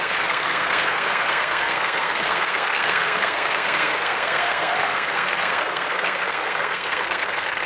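Studio audience applauding steadily, the clapping easing slightly near the end.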